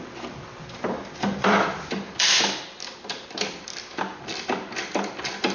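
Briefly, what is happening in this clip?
A wrench and metal parts clicking and clanking on a snowblower's steel drive housing as the bolt and washer holding a drive-shaft bearing are tightened: a run of quick ticks broken by a few louder clanks.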